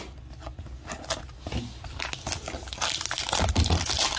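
A foil trading-card pack wrapper being torn open and crinkled by hand, a dense crackle that starts about three seconds in after a few faint handling ticks.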